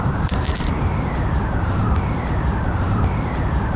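A penny dropping onto tarmac about half a second in: one sharp, high ringing strike followed by a few quick bounces, then faint steady outdoor background noise.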